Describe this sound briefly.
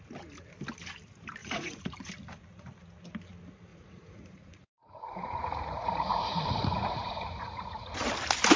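Water splashing and sloshing in a tub of live flathead lobsters, with frequent sharp clicks and knocks over a steady low hum.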